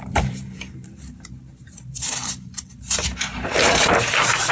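Paper rustling as notebook pages are handled, with a light knock about half a second in; the rustling is loudest near the end.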